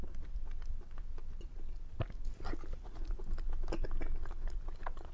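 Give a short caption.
A person chewing soft, sticky glutinous yellow-millet rice balls in brown sugar syrup close to the microphone, with many small mouth clicks and smacks throughout.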